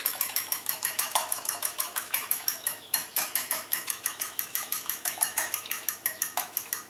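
Metal fork whisking beaten eggs in a ceramic bowl, the tines clicking rapidly against the bowl several times a second. The clicking stops just before the end.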